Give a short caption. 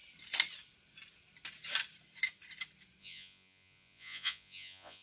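Forest insects droning steadily at a high pitch, over rustling and sharp handling clatter as a cloth backpack and a rusty iron leg-hold trap are picked up and moved among leaves.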